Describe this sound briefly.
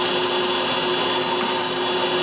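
Steady electrical hum made of several constant tones, low and high, over a faint hiss, with a few faint clicks.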